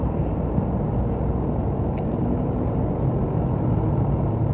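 Steady low rumble with a faint hum, heard from the deck of a cruise ship, with a brief faint high chirp about two seconds in.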